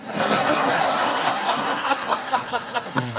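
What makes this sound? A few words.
audience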